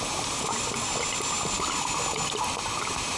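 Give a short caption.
Underwater recording of a scuba diver breathing through a regulator: two loud hissing breaths, with bubbling exhaust noise and constant fine crackling in between.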